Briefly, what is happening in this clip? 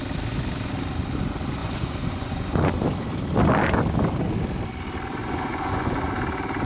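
Motorcycle engine running steadily while riding.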